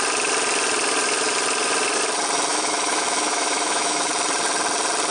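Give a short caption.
Air impact wrench hammering the forcing screw of a hub tamer bearing press, pushing the front wheel bearing out of the steering knuckle. It starts with a few short bursts.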